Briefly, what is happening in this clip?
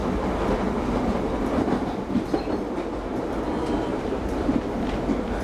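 Steady rumbling and rattling of a moving vehicle heard from inside, with scattered small clicks and knocks.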